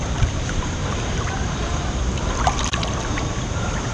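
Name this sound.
wind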